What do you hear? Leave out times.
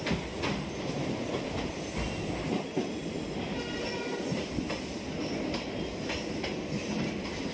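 Suburban electric multiple-unit train running along the line, with wheels clattering over rail joints and some squeal, as a steady rumble.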